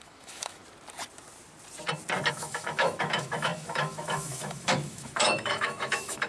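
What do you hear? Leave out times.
Dense, rapid crackling and clicking of dry grass and brush being pushed through and trampled close to the microphone.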